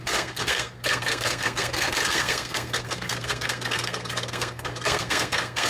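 A plastic spatula chopping and scraping raw ground beef against the bottom of a nonstick pot: rapid taps and scrapes, several a second, over a steady low hum.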